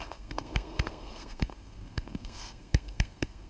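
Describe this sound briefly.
Stylus writing on a tablet screen.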